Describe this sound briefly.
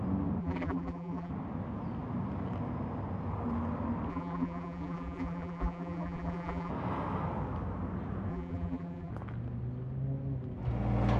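Street traffic with cars passing, swelling and fading several times.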